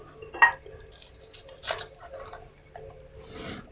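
Scattered light clicks and taps of a knife and hands against a metal roasting pan as a roast chicken is pulled apart and cut, with a faint sound of the meat tearing.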